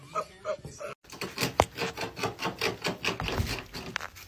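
A run of quick scraping or rasping strokes, about four a second.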